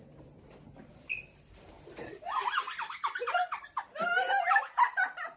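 Women laughing loudly and shrieking in excited surprise, breaking out about one and a half seconds in after a low room hum.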